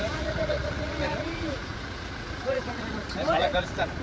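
A car engine idling with a low steady rumble, under men's voices talking close by.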